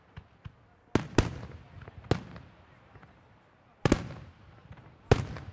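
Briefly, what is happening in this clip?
F.lli Di Ponio aerial firework shells bursting: a handful of separate loud bangs, each echoing away.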